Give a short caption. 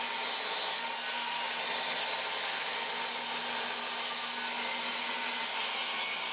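Table saw running and ripping a wooden board lengthwise along the fence.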